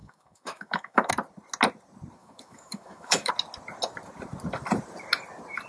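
Irregular small clicks, taps and light knocks of hands fitting a clutch master cylinder and its rubber gasket into place, metal and plastic parts shifting against each other.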